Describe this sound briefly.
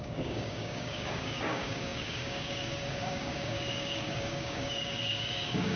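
Electric arc welding on a steel pipe joint.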